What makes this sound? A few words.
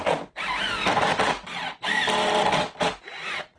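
impact driver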